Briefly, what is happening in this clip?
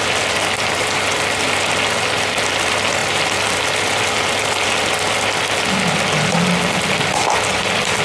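Spicy tteokbokki and instant-noodle stew simmering in a pan, a steady bubbling and sizzling. A few brief clicks.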